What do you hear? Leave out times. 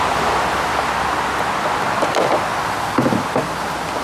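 A steady outdoor background hiss.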